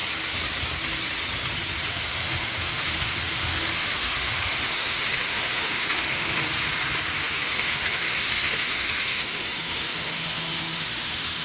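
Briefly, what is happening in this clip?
HO scale model commuter trains running on sectional track.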